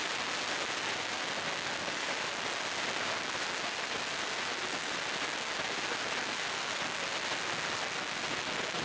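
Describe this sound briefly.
A linked set of colored-star fireworks firing without a break: a dense, steady crackle and hiss of many small bursts.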